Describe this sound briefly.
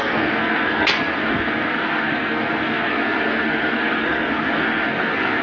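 Steady rushing noise of a car driving, heard from inside the car.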